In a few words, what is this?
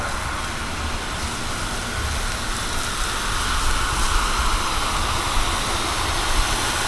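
fire hose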